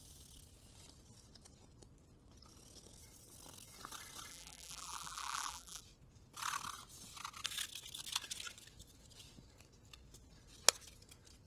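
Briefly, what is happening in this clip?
Cloth rubbing and wiping over the red plastic case of a 1964 Panasonic R-8 transistor radio: a scratchy, high rustle in uneven strokes.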